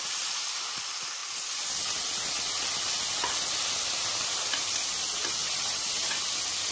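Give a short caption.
Chopped tomatoes, onions and green chillies sizzling in hot oil and ghee in an open pressure cooker, stirred with a metal slotted spatula that gives a few light clicks against the pan.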